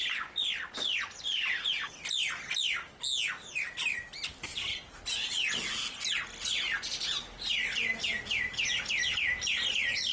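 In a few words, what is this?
myna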